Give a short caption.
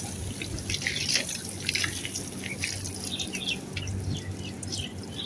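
Water from a hose splashing and dripping faintly off an Asian elephant being washed, in many small irregular drops.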